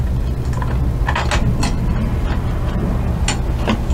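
A handful of faint sharp clicks and small knocks, in two clusters, as a plywood workpiece held down with double-sided tape is pried and lifted off a 3018 mini CNC's aluminium bed, over a low steady hum.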